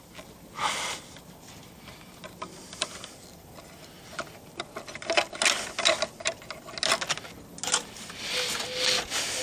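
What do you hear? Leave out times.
Coax drop cable and its metal drop clamp being handled with gloved hands.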